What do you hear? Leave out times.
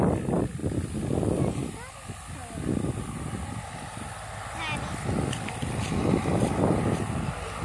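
Indistinct voices of people close by.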